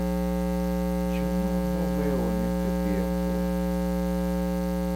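Steady electrical mains hum, a loud low buzz with many overtones, over the studio audio. Faint voices come through it in the middle.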